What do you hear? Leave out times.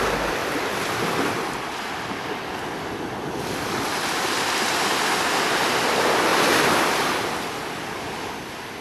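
Sea surf washing on a shingle beach, with some wind on the microphone, as a locomotive-hauled passenger train approaches on the seafront line.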